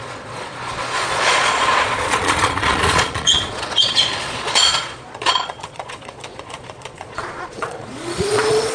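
Steel floor jack rolled across a concrete floor, its wheels rattling, then several sharp metal clanks as it is set in place.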